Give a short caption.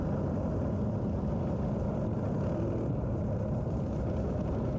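Dirt-track racing go kart's engine running hard, heard loud and steady from on board the kart.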